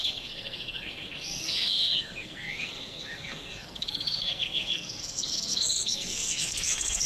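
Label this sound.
birds and frogs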